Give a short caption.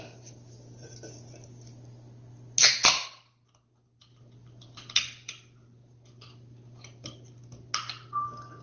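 A can of Coca-Cola opened and poured into a glass tumbler: soda splashing and fizzing into the glass, with sharp clicks and clinks of can and glass on a granite countertop.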